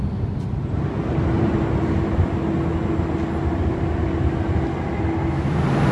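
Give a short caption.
Sound Transit Link light rail train pulling into an underground station platform.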